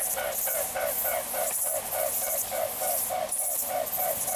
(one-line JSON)
{"title": "Negast forest, Sumpfwald, Rügen - Muteswans fly over", "date": "2021-08-06 03:11:00", "description": "It's the wings, the feathers that make the sound\nzoom f4 and array-board with Pui5024 electret capsules", "latitude": "54.38", "longitude": "13.28", "altitude": "2", "timezone": "Europe/Berlin"}